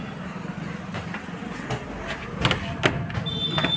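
Keys and a door latch clicking and knocking as a wooden door is unlocked and opened, the loudest knock about three seconds in. A high steady squeal sets in about three and a half seconds in and holds.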